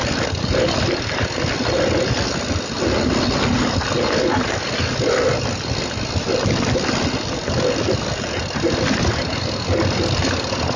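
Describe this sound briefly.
Mountain bike ridden over a rough cross-country trail: tyres running on dirt, with frequent rattles and sharp knocks from the bike. It is louder.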